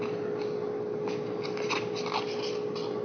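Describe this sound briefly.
Paper crackling and rustling as fingers pinch and bend the edges of a paper cutout to curve it, a scatter of small crisp crackles, over a faint steady hum.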